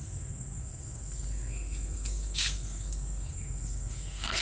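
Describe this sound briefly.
A sago palm frond stalk being cut and split by hand: sharp, brief, irregular strokes, some in quick runs, over a steady high-pitched insect drone.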